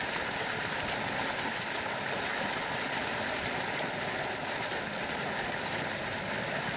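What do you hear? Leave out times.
Heavy stream of water gushing from a concrete tank outlet and splashing over a bathing person and onto concrete, a steady rush.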